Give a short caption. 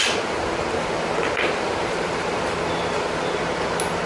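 A few light clicks and one short scrape as small hardware and tools are handled against the plastic kayak hull.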